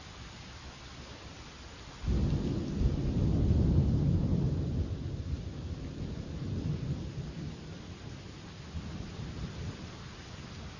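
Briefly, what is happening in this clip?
Heavy rain falling steadily.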